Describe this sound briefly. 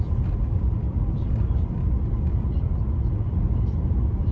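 Steady low rumble of a car driving, heard from inside the cabin: road and engine noise.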